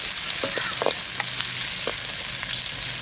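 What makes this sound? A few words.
frying onions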